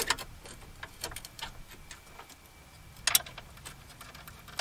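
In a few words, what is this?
car parts handling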